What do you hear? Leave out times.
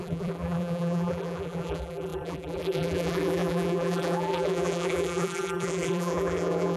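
Several race car engines running hard on a gravel track, revving up and dropping back again and again through gear changes and corners.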